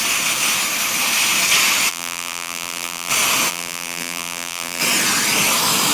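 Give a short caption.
Brazing torch flame hissing steadily as it heats a copper suction-line joint.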